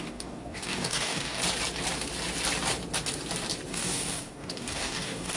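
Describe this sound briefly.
Plastic zipper-seal bag crinkling and rustling in irregular bursts as hands squeeze and knead chicken and marinade inside it, working the seasoning over the chicken.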